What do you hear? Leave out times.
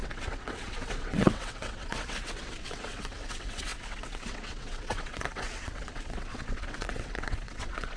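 Footsteps crunching and rustling through fallen leaves on a cobbled path, with a steady run of small crackles.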